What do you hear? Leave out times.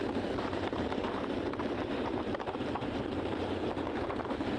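Motorbike riding through traffic: a steady loud rush of engine and wind noise on the microphone.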